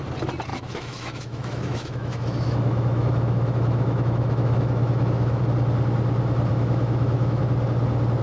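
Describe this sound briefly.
T-72B tank's V-84 twelve-cylinder diesel engine idling, heard from inside the tank as a steady drone with a strong low hum.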